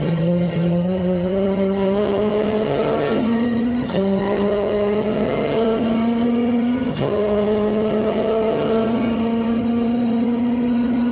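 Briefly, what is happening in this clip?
Renault Clio Cup race car's four-cylinder engine heard from inside the cockpit at racing speed.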